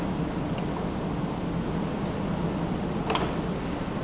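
Steady hiss with a few light clicks and one sharper click near the end, from a gloved hand working the pressure-regulating valve knob on an air-driven high-pressure hydraulic pump.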